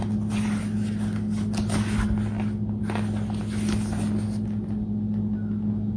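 Paper pages of a paperback book being turned and leafed through: a few soft rustles and swishes that stop about four and a half seconds in, over a steady low hum.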